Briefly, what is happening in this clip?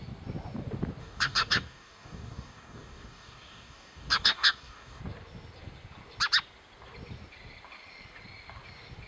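House sparrow chirping.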